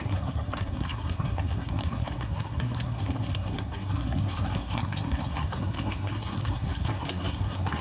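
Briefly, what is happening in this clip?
Creamy chicken curry sauce simmering in a frying pan, bubbling steadily with many small pops and crackles, over a steady low hum.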